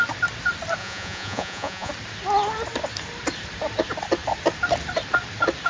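Chickens foraging and clucking softly, with a longer wavering call about two and a half seconds in and a run of short clucks and clicks in the second half. A steady series of short high peeps, about three a second, runs at the start and comes back near the end.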